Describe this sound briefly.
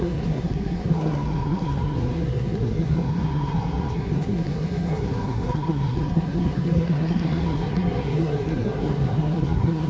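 Steady low mechanical drone, unchanging.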